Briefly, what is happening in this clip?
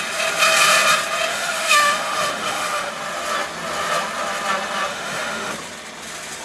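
Band saw running and cutting through a metal pole.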